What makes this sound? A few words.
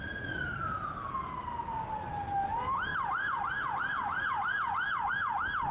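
police siren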